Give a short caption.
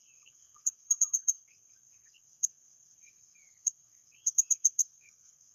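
Small birds calling over a steady, high insect drone.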